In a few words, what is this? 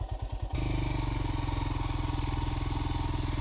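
motorcycle engine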